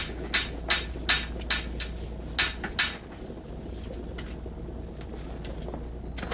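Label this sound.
whiteboard eraser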